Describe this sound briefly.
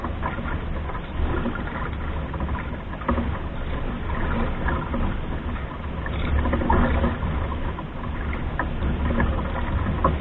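Paddle strokes in calm water, with dripping and small splashes against a Hornbeck pack canoe's hull. Irregular soft clicks and ticks over a steady low rumble.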